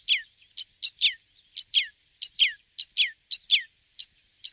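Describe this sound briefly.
Small songbirds chirping: quick series of short, high chirps in four stretches with short silent gaps between them. In the last stretch the notes each slide quickly downward.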